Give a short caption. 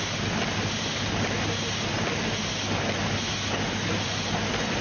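LED making machine running continuously.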